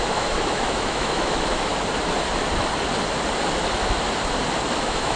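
River current rushing steadily past the angler, an even noise of flowing water.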